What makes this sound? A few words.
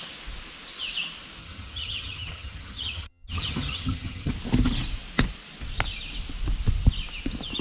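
bird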